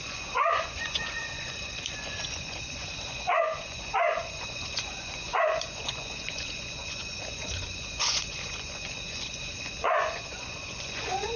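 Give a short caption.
A dog barking in short calls: a quick run of several barks.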